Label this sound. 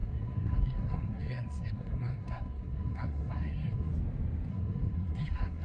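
car interior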